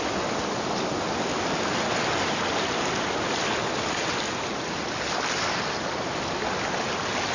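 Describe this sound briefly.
Small sea waves washing onto a sandy shore.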